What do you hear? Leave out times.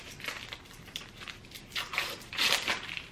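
Plastic packaging crinkling and crackling as it is peeled off a small plastic corn-on-the-cob butter dispenser.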